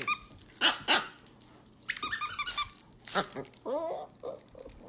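Siberian husky puppy giving a series of sharp, high-pitched barks and yips while playing at a plush toy, with a short wavering whine about four seconds in.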